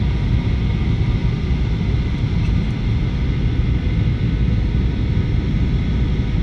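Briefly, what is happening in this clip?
Cabin noise of a jet airliner on its landing approach: a steady rumble of engines and rushing air, with thin, faint whining tones above it.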